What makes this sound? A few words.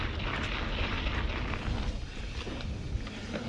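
bike tyres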